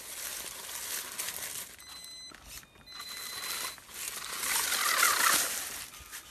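Electric RC crawler's motor and speed controller whining in short steady tones that start and stop as it drives, over crunching and rustling of dry leaf litter and dirt.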